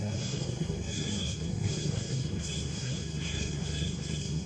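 Short, high, arched chirping calls repeating several times a second, some overlapping at different pitches, over a steady low hum.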